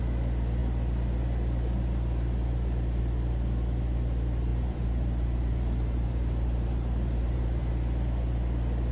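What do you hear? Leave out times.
Electric stand fan running: a steady low hum with a faint hiss.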